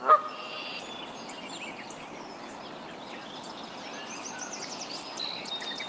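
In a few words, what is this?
goose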